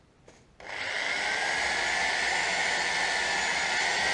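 Electric drill with a small bit running steadily, boring a hole through the metal outer casing of a differential pinion oil seal so a screw can be set in to lever the seal out. It starts just under a second in with a steady whine.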